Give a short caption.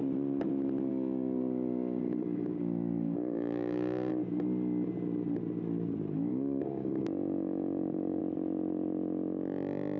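2017 KTM Duke 125's single-cylinder four-stroke engine through an aftermarket Akrapovic exhaust with a decat link, ridden hard: the revs fall and rise with throttle and gear changes.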